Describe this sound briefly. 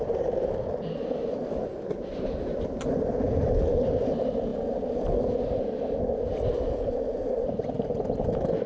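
Longboard wheels rolling on asphalt.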